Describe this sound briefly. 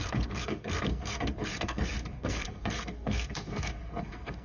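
Ratchet wrench clicking in rapid runs as a seat belt mounting bolt is backed out.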